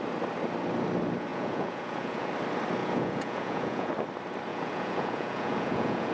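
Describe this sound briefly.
Small engine of an off-road buggy running steadily with a deep hum.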